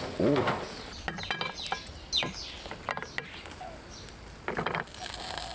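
Grilled conch shells clinking and clattering as they are lifted off a charcoal grill with tongs and set on a plate, a few sharp clicks. A faint sizzle from the grill opens the sound.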